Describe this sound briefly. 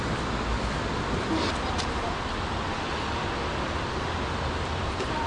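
Steady city-street background with a low rumble of traffic.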